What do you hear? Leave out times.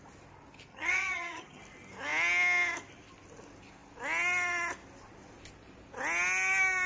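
A domestic cat meowing over and over.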